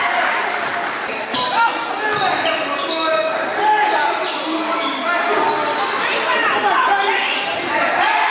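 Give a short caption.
Basketball being dribbled and bouncing on a hardwood gym floor during live play, in the echo of a large gym, amid players' and spectators' shouting voices.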